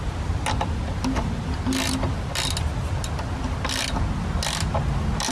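A hand ratchet clicking in about five short bursts as a nut on the centre stud of the tractor's air cleaner is turned, with a few single light metal clicks in between.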